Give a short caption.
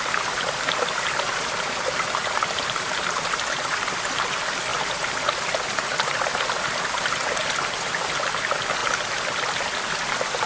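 Small stream babbling over rocks: a steady flow of water with many small splashes and drips scattered through it.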